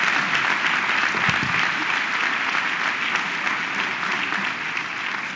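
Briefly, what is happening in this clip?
Large audience applauding, the clapping slowly dying down.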